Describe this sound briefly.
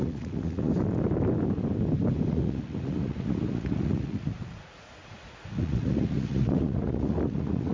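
Mountain wind buffeting the microphone in gusts.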